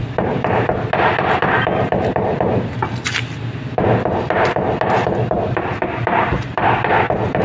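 Large kitchen knife chopping raw chicken into mince on a plastic cutting board: quick, even strikes, about three or four a second, thinning out briefly around the middle.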